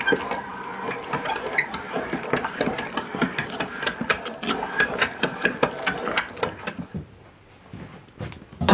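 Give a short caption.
Hand-cranked metal meat grinder turning as meat is fed through it, with a rapid clicking rattle from the crank and screw.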